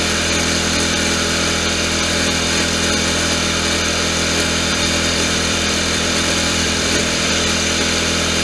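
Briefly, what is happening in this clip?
Riding lawn tractor's engine running steadily while the tractor drives along at an even pace, a constant drone with no change in speed.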